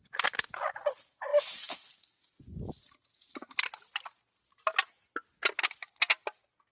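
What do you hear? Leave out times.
Clear plastic drinks bottle crushed by hand: a run of crackles and sharp pops.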